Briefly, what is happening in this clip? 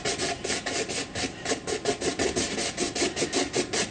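Paintbrush dry-brushing acrylic paint across a canvas made bumpy by glued string and tissue paper.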